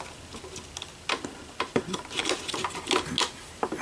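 Small plastic gears of a Sony SL-HF400 Betamax cassette-housing loading mechanism, clicking and ticking as they are worked by hand: a string of irregular light clicks, the loudest about three and a half seconds in. The worm gear is slipping out of its socket because a chunk of the plastic that holds it has broken off.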